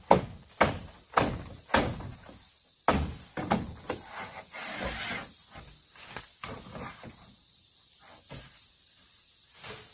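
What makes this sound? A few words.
chopping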